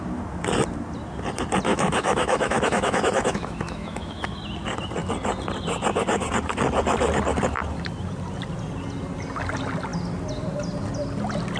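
Victorinox Forester Wood's folding wood saw cutting into a dry root: two bursts of rapid rasping strokes, the second ending in one sharp crack a little before halfway.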